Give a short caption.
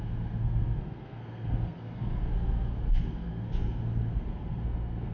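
CrossCountry Voyager diesel multiple unit's underfloor engines running as the train moves away, the drone fading.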